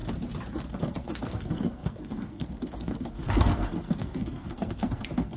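A flock of young racing pigeons cooing, with many quick clicks of beaks pecking at grain held in a hand. There is a louder rustle about three seconds in.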